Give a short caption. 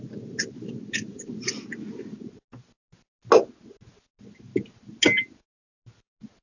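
Hand pepper mill grinding black peppercorns.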